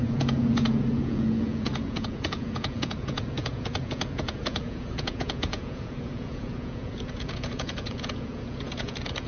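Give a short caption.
Spacebar and keys of an old, dust-caked computer keyboard pressed again and again, giving runs of sharp clicks.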